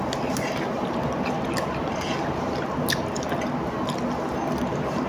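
A person eating laksa noodles with chopsticks: chewing and small wet mouth sounds, with a few short, sharp clicks scattered through.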